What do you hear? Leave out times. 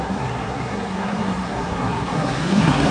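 A motor vehicle's engine running, growing steadily louder as it comes closer.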